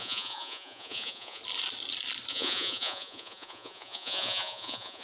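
Plastic crinkling and rustling in several short, crackly bursts.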